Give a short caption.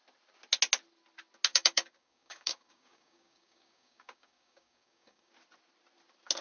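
Wooden parts of a homemade poplar step stool–valet stand knocking and clacking together as they are handled and fitted by hand.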